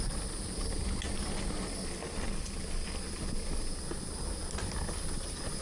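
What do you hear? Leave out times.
Mountain bike rolling slowly over a rough dirt singletrack.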